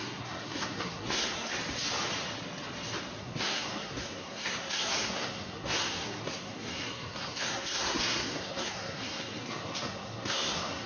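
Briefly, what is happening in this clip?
Automatic wire mesh panel welding machine running its welding cycle.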